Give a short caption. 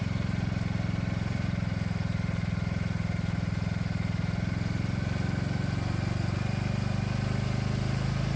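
Cub Cadet XT1 lawn tractor's 547cc MTD single-cylinder engine running steadily after starting, now that the loose wires to its anti-backfire fuel solenoid are reseated.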